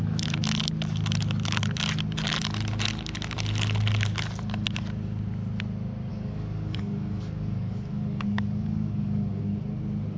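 A foil packaging bag crinkling and rustling as it is torn open and unwrapped for about five seconds, then a few light clicks as the plastic LED fog light bulb is handled. A steady low hum runs underneath.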